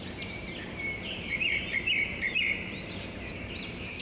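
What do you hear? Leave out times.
Small birds chirping in repeated bursts of quick, high notes.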